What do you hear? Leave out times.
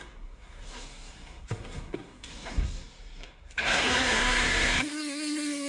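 Reciprocating saw cutting through a radiator pipe: the motor runs with a steady whine.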